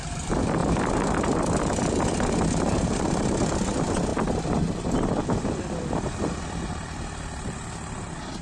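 John Deere tractor's diesel engine working hard to pull a heavily loaded trolley of soil over soft ploughed ground, passing close. It gets suddenly louder about half a second in, then fades as the tractor moves away.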